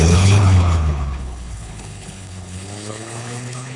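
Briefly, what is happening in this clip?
1977 MG Midget's 1.5-litre four-cylinder engine, heard through its dual exhaust, idling steadily.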